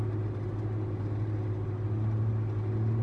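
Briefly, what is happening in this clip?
Heavy diesel truck engine running steadily.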